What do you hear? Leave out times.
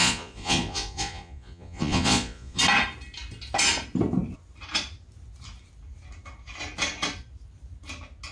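Steel parts of a buffer-stop frame clanking and hardware clinking as a heavy steel beam is set in place and bolts are pushed through its holes by hand.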